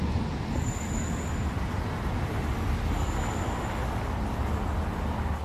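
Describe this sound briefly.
City road traffic: a steady low rumble of passing vehicles, with a thin high whine coming and going several times.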